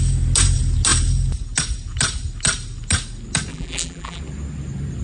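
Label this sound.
clicks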